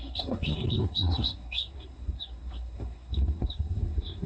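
Day-old chicks peeping: a quick flurry of short, high chirps in the first second or two, then single peeps about twice a second. Faint low knocks sound underneath.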